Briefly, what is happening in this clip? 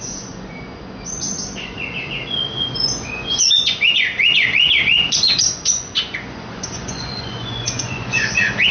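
Chestnut-capped thrush singing loudly in bursts of rapid, varied high whistled phrases that sweep up and down.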